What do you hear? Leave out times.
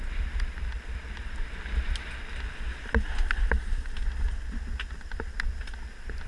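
Wind rumbling on the microphone of a camera riding a mountain bike downhill on dirt singletrack, with the bike rattling and several sharp knocks as it rolls over the rough trail.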